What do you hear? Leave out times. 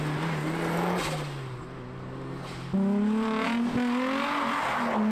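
Turbocharged Mazda Miata drifting: the engine revs rise and fall again and again as the throttle is worked, over the squeal and scrub of sliding tires.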